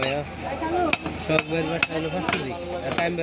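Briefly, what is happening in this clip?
Cleaver chopping beef on a wooden log chopping block: repeated sharp chops at an irregular pace.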